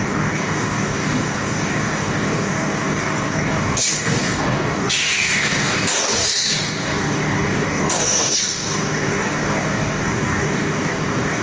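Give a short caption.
HDPE bottle extrusion blow-molding machine running with a steady hum.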